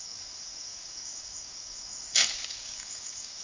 Tree, leaves, shaking, rhythms, hitting, drumming, field, summer day, NOTL, 10
Various sounds from tree branches (2010). Sony M10.
branches, leaves